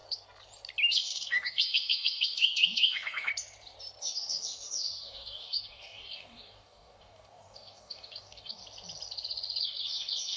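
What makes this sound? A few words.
bird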